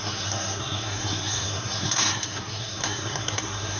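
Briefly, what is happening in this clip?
Onion-and-tomato sauce being spooned out of a pan over fish in a baking tray: a few sharp clinks and scrapes of a utensil on the cookware.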